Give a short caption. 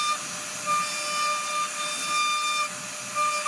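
CNC router spindle whining at a steady high pitch as its carving bit cuts a relief pattern into a wood panel, over a constant hiss of cutting.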